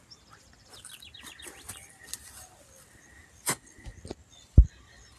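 Outdoor garden ambience: a bird gives a quick falling run of high notes in the first second and a half, then footsteps and handling knocks of a walking cameraman, with a loud low thump a little before five seconds in.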